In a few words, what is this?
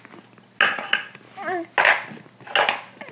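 child voice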